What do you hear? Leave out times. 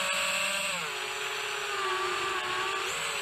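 FPV quadcopter's brushless motors whining, heard from on board, the pitch rising and falling constantly with the throttle.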